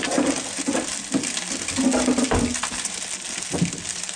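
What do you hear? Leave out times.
Linguine and vegetables sizzling in butter in a stainless steel sauté pan, a steady high hiss, with a few scattered clicks.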